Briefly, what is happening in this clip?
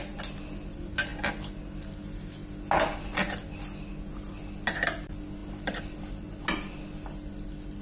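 Besan dough being kneaded by hand in a glass bowl: irregular sharp clinks and knocks of the glass bowl and the kneading hand's metal bangles.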